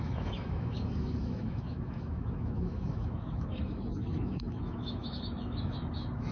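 Outdoor background with a steady low rumble and a few faint, short bird chirps about four and a half to five and a half seconds in.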